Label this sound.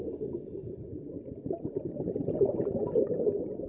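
scuba bubbles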